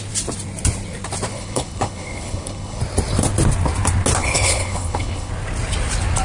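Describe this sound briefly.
Kitchen knife chopping raw rabbit into pieces on a plastic cutting board: irregular sharp knocks of the blade striking the board, with quieter handling of the meat between them.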